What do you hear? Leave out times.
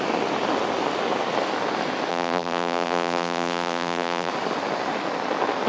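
Heavy rain pouring down steadily, an even, unbroken hiss of drops.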